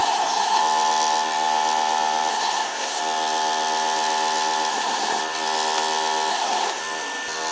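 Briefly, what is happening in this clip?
Scroll saw running steadily, its blade cutting through a thick block of wood, giving an even, steady hum.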